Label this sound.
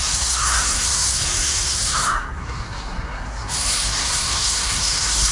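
spray can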